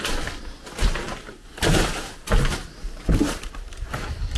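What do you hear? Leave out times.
Irregular thumps, knocks and scuffs of footsteps on an old, soft wooden floor in a small room.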